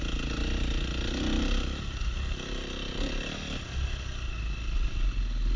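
Enduro dirt bike engines running at trail speed, the revs rising and dropping, with a steady rush of noise over them.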